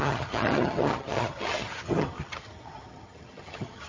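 Gloved hands rolling and pressing a warm batch of hard candy on a table: several rubbing, knocking strokes in the first couple of seconds, then quieter handling.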